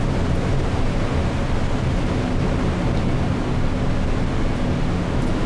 Unnamed Road, Malton, UK - inside church porch ... outside storm erik ...
inside church porch ... outside ... on the outskirts of storm erik ... open lavaliers on T bar on tripod ...
9 February 2019, 07:50